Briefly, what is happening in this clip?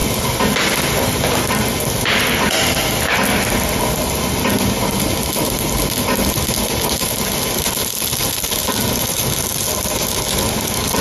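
Scored sausages sizzling in oil in a nonstick frying pan, a steady frying hiss.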